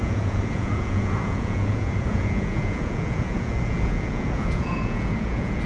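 Steady low rumble of a train running over the steel railway viaduct overhead.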